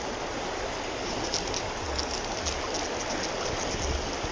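Shallow river current rushing and babbling steadily over rocks, with brief brighter splashy flickers, and a low rumble about two seconds in and again near the end.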